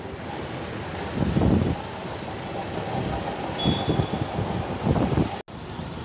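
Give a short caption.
Street tram rolling past close by and on along its track, with several heavy low thumps from its running gear.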